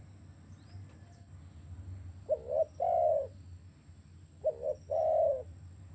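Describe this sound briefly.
Spotted dove (tekukur) cooing.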